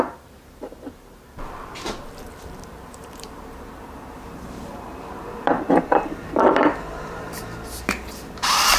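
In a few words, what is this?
spice grinder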